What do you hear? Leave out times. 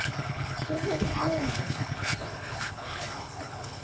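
Scattered sharp knocks and clicks of bamboo being handled and fitted on a bamboo coop wall.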